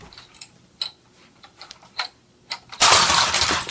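A LEGO Saturn V rocket model thrown into a LEGO Hogwarts castle: about three seconds in, a sudden loud crash of plastic bricks clattering, dying away in under a second.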